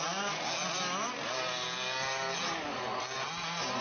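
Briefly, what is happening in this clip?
Small two-stroke gasoline engines of 1/5-scale RC trucks racing, their pitch rising and falling as the trucks accelerate and back off through the corners.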